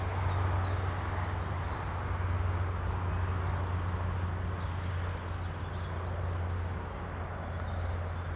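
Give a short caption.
Distant twin-engine turboprop airliner rolling out along the runway after touchdown.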